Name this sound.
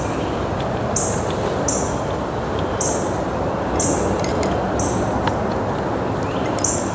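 bird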